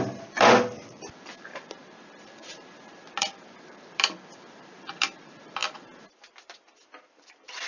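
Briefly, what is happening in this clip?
Intermittent workshop handling sounds.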